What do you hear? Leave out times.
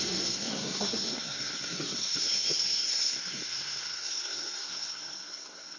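Zip line trolley pulleys whirring along the cable, with wind rushing over the microphone.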